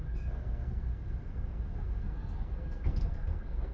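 Inside a bus cabin: the bus's engine gives a steady low rumble, with a thin steady whine above it. A few short clicks and knocks come about three seconds in.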